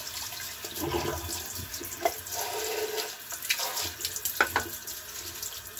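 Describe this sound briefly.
A tap running into a bathroom sink, with irregular splashing as water is scooped and rinsed after a wet shave.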